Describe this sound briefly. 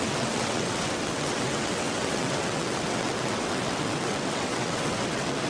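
Steady rushing of a flood-swollen river pouring over a falls and dam, an unbroken roar of water.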